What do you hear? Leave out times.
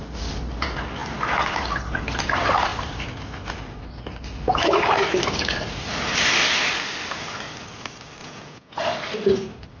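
Water sloshing and splashing in a large iron wok as a slab of pork belly is scrubbed by hand and the water swirled round.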